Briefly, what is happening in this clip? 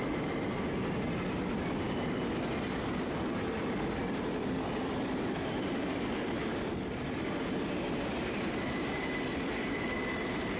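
R42 subway train (St. Louis Car Co. cars) running into an underground station along the platform: a loud, steady rumble of steel wheels on the rails, with short high wheel squeals now and then.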